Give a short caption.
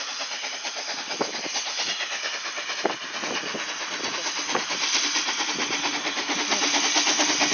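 Narrow-gauge steam locomotive and its coaches passing slowly close by: rapid clicking of wheels on the rails with a hiss of steam, growing louder as the train nears.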